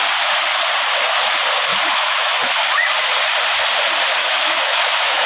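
Shallow stream water rushing steadily over a bare rock slab. Near the end a brief, high-pitched vocal sound rises over the water.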